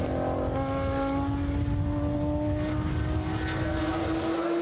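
BMW M1 race car's unsilenced straight-six engine accelerating hard out of a bend, its pitch rising steadily through one gear. The low rumble drops away near the end.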